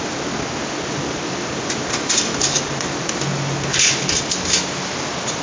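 Scissors snipping through the thin metal of a cut-open drink can, with short crisp snips and crinkles in clusters midway and near the end, over a steady hiss.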